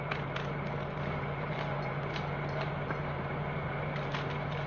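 Kitchen knife slicing a hand-held bitter gourd into rounds: a run of irregular crisp cutting clicks, a few a second, over a steady low hum.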